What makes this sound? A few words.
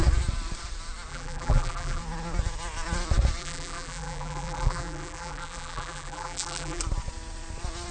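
wasp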